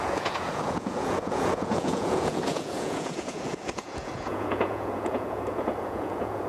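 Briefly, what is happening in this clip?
Diesel multiple-unit trains passing: first a rumble with rapid wheel clicks over the rail joints.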